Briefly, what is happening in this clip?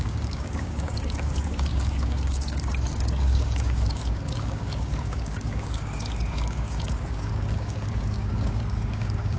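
Bird-bath fountain running: water from a bell-shaped spray nozzle splashing and trickling steadily back into a shallow basin of rocks.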